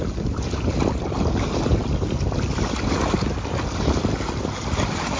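Small lake waves lapping and splashing against shoreline rocks, with wind buffeting the microphone.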